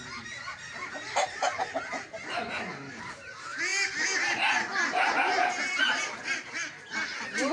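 A flock of domestic ducks quacking, many short calls overlapping, growing louder and busier about halfway through.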